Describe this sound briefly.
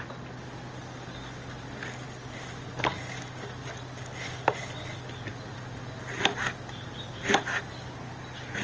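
Kitchen knife slicing Dayak eggplant on a plastic cutting board: irregular sharp taps of the blade striking the board.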